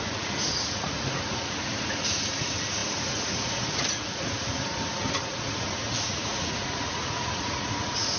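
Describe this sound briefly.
Automated pneumatic assembly machine running.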